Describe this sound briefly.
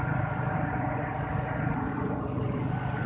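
Steady low mechanical drone of machinery running, unbroken throughout, with a faint thin high whine above it.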